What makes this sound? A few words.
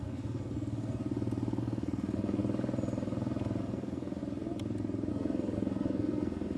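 engine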